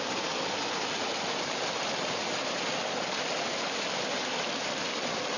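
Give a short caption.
Water of a gushing karst spring rushing out of the rock and splashing down a small rocky cascade, heard close up as a steady, unbroken rush.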